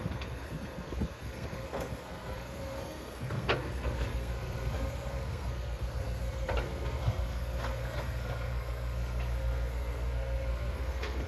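Komatsu PC200 hydraulic excavator's diesel engine running under working load, its low drone getting louder about three seconds in as the arm digs. A faint steady whine runs through it, with a few sharp clanks of metal and stone.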